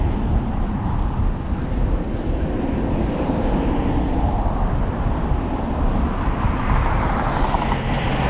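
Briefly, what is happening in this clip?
Wind rushing on the microphone of a moving bicycle, mixed with steady traffic noise from the highway beside the path.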